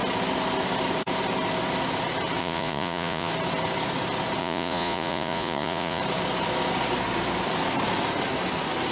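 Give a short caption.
Concrete mixer truck's diesel engine running steadily, with a few held tones in its drone.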